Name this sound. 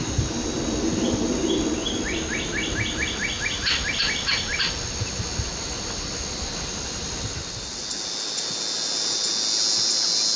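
insects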